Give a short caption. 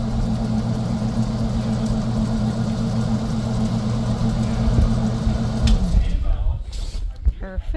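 Electric shoe-finishing machine with buffing wheels running with a steady hum while a leather loafer is pressed to the wheels to be waxed and polished, with low irregular rumbling as the shoe is worked.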